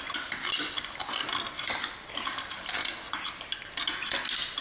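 Metal teaspoon stirring inside a clear plastic cup, giving irregular light clinks and scrapes against the wall and bottom several times a second, as crystal-growing powder is stirred into hot water to dissolve it.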